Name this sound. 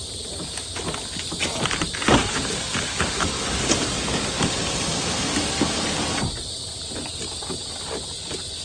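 hiss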